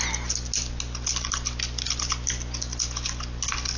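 Computer keyboard keys clicking faintly in a quick, irregular run of keystrokes as a word is typed.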